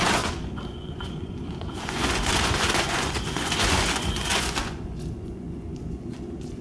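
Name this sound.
cat toy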